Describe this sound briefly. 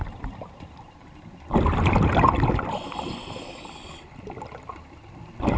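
Diver breathing underwater through a regulator fed by a surface air compressor (hookah rig). Each breath is a hissing inhale.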